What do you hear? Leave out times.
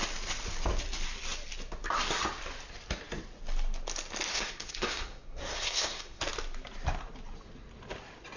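Wrapping and gold foil card packs of a 2020 Panini Prizm Football hobby box crinkling as the box is opened and the packs are pulled out and stacked. Irregular rustling and crackling, with a few light knocks.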